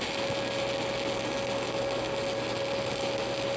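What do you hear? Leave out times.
Stick-welding arc from a 7018 electrode burning on steel plate: a steady crackling sizzle with fine irregular pops. A steady whine runs underneath.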